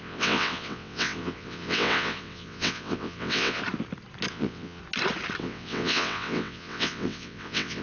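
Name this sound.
ice chisel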